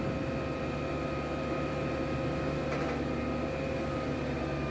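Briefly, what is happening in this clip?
Concrete pump truck's engine running at raised revs to drive its hydraulics while the boom unfolds, with a steady whine over a low rumble.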